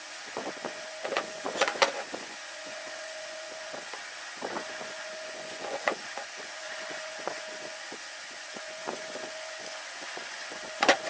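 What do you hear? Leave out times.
Metal motorcycle parts, a bracket and a swingarm, being handled and set down on a wooden workbench: scattered knocks and clinks.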